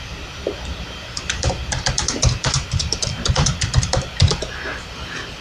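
Typing a short phrase on a computer keyboard: a quick, irregular run of soft key clicks that starts about a second in and stops about a second before the end.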